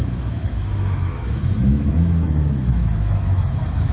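Lowered car's engine running as it drives slowly out, with a short rev rising and falling about two seconds in.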